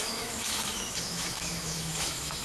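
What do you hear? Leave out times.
A few scuffing footsteps on dirt and leaf litter as someone walks.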